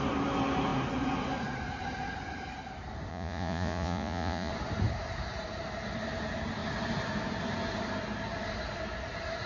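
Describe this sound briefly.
Electric trains running past on the tracks below, one after another: the rumble of wheels on rail with steady humming tones.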